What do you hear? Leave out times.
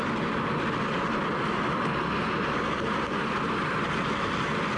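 Plastic kayak hull weighted with four cinder blocks scraping along asphalt as it is towed on chains behind a truck: a loud, steady grinding hiss mixed with road noise from the towing.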